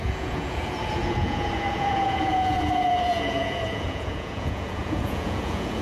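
Southeastern Class 376 Electrostar electric train pulling into the platform and slowing: a whine that slowly falls in pitch as it brakes, over a low rumble of the wheels on the rails.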